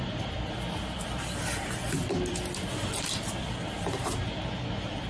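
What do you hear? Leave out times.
Handling sounds from a jewellery gift box and necklace: a few soft clicks and knocks.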